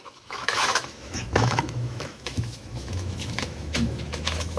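Paper and card being handled: irregular rustling and light taps and clicks, with a faint steady low hum in the second half.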